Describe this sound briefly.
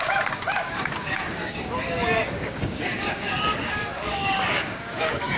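Indistinct talking from several people around the drivers' stand, with scattered sharp clicks.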